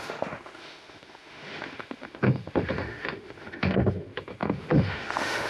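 Kayak paddle being handled and dipped into the water: several light knocks and splashes about a second apart, starting about two and a half seconds in, with a hissing splash near the end.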